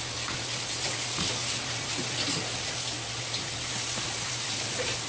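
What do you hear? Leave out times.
Tap water running steadily into a steel basin of ice water, over a constant low hum. A few sharp knocks stand out.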